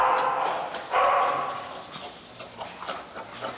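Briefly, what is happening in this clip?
Black-and-white pet pig eating from a bowl, with small chewing clicks throughout.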